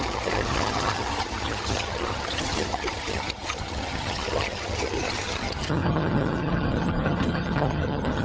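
Small waves washing and lapping among rocks at a lake's edge, a steady rushing noise. About five and a half seconds in, it gives way abruptly to a louder, lower rumble with a few steady low tones.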